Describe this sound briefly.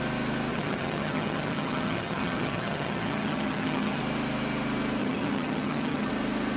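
Woodland Mills HM130 Max portable bandsaw mill running steadily with its engine under load as the band blade saws through a large Douglas fir log.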